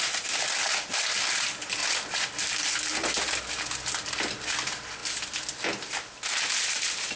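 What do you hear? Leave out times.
Sandwich paper crinkling and rustling as a toasted sandwich is wrapped in it by hand.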